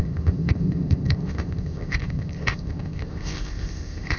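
Irregular clicks and ticks from a cheap baitcasting reel being handled and wound in, with a brief hiss about three and a half seconds in, over a steady low rumble.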